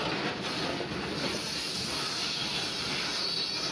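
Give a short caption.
Freight train of steel hopper wagons rolling past at close range: a steady, loud running noise of wheels on the rails.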